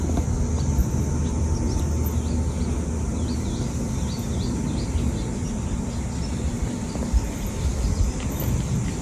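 Outdoor ambience: small birds chirping in many short, high, falling notes over a low steady rumble.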